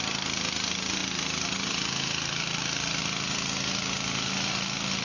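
Small engine running steadily, driving the pump on a water tanker, with a steady hiss of water jetting from the hose onto the road.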